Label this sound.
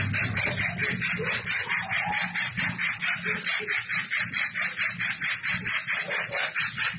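robot motor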